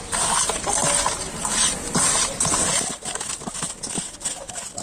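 Hand-mixing raw carp pieces with spices in a bowl: irregular knocks and wet slaps about once a second, over a steady hiss.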